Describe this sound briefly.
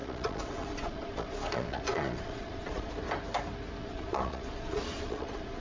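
Light, scattered clicks and taps of plastic bumper grille inserts being pressed and snapped into place, with some rubbing of plastic on plastic.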